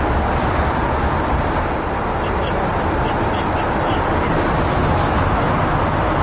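Steady rumble and hiss of a fire engine's diesel engine idling, heard from inside its cab.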